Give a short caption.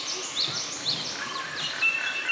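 Forest birds calling over a steady background chorus of chirps, barbets among them.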